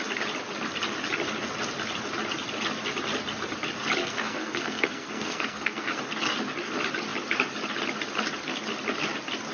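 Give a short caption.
Steady rain falling.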